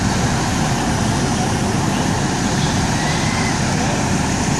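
Fire engine's diesel engine idling, a steady, unbroken noise.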